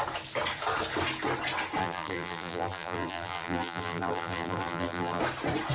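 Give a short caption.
Bath water sloshing and splashing in a basin as a cat moves about in it, in a quick, irregular run of small splashes.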